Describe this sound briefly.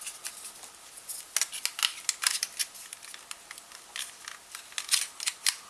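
Irregular sharp plastic clicks and taps from a plastic replica stun gun being handled while AAA batteries are fitted into its battery compartment.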